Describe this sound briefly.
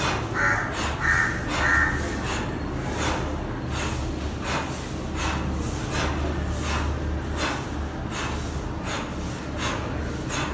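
A man's forceful breaths blown out in a quick, steady rhythm, one with each toe-touch rep of a windmill warm-up exercise.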